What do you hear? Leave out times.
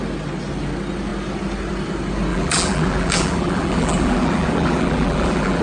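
Plastic keycap of an Asus laptop's End key being pried off its holder with a thin metal tool: a few small sharp clicks.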